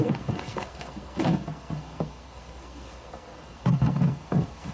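Hollow plastic hull sections of a Pakayak nesting kayak knocking and bumping as one section is lifted and seated on top of another: a few dull thuds, the loudest cluster near the end.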